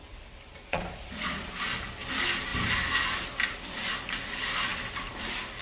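Crisp fried raw-banana chips rustling and crackling as they are tossed by hand in a pan to coat them with masala. It starts with a single sharp click about a second in.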